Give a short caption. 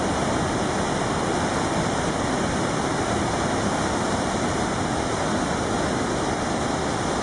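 Muddy brown river water in flood pouring over wide falls of rock ledges: a loud, steady, unbroken rush of falling water.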